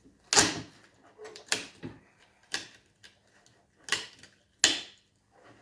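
Handling clicks and knocks from an xSPINE vest's shoulder straps and buckles being worked by hand: a series of sharp, irregularly spaced clicks with short pauses between.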